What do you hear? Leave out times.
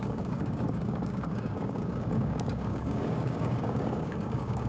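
Steady low rumble on a small open boat while a gill net is hauled aboard by hand.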